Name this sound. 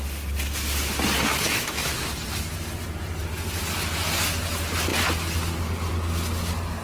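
plastic bags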